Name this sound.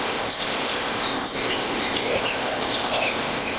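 songbird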